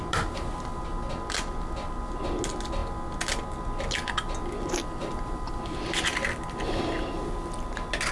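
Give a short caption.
Egg shell cracking.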